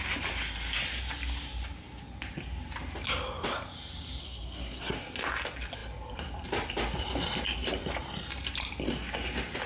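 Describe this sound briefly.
Close-up chewing and biting of crispy fried chicken coated in cheese sauce, with irregular crunches and clicks.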